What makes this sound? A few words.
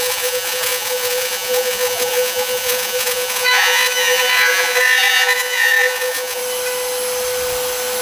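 CNC router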